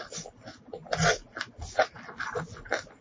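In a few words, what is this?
chewing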